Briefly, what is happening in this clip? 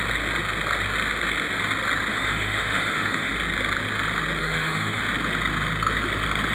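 Fountain water splashing and trickling steadily into a stone basin from small jets.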